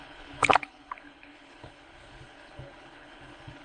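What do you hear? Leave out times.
Sea water lapping and sloshing against a camera's waterproof case at the water surface.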